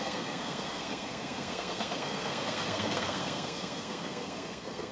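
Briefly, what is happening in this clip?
Taiwan Railways Chu-Kuang express, a string of orange-and-cream passenger coaches behind an electric locomotive, running through the station at speed.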